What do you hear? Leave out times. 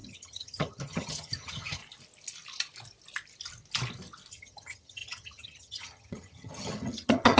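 Tap water running and splashing into a metal basin as raw chicken pieces are rinsed by hand, coming in several long stretches with short pauses between.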